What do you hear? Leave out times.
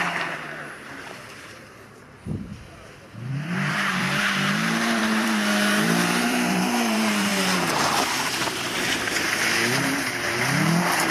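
Renault Clio rally car's engine revving hard and dropping back again and again, the pitch climbing with each burst of throttle and falling as the driver lifts off.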